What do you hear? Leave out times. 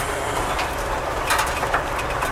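Inside a moving car's cabin: the steady low rumble of engine and tyres while driving slowly downhill on a dirt drive, with a few light knocks.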